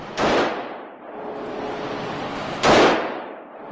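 Two gunshots about two and a half seconds apart, each sharp crack followed by a long echoing tail from the hard walls of an indoor firing range.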